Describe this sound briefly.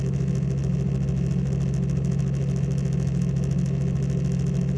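Light aircraft engine droning steadily in the cockpit, a constant low hum with no change in pitch.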